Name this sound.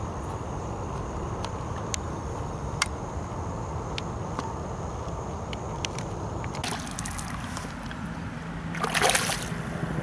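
fish splashing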